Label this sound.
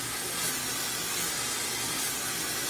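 torch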